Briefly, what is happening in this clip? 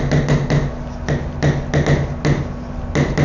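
Chalk writing on a blackboard.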